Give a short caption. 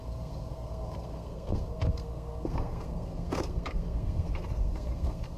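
Bow-mounted electric trolling motor humming steadily over a low rumble.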